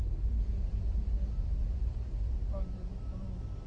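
Passenger train running, heard from inside the carriage: a steady low rumble that eases slightly in the second half.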